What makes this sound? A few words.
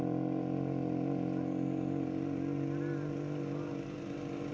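motorcycle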